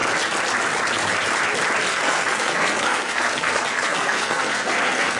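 Audience applauding: many hands clapping steadily together.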